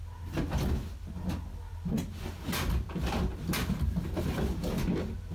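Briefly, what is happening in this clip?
Rummaging.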